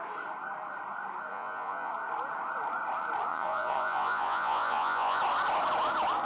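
Emergency vehicle siren on a fast yelp, its pitch sweeping up and down about four times a second and growing louder, over steady street noise.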